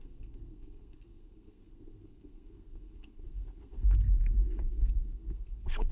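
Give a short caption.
Underwater sound picked up by a camera on a speargun.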